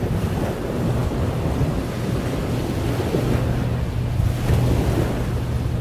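Wind buffeting the microphone over the wash of waves as a high-speed catamaran ferry passes close by, its engines a steady low drone that comes through more clearly from about halfway through.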